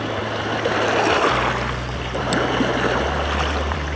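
Small waves washing and lapping along a shallow lake shoreline, an even wash of water, over a steady low hum.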